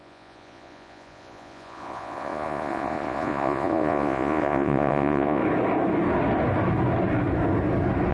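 Military jet flying past: its engine noise swells sharply about one and a half seconds in and then stays loud and steady.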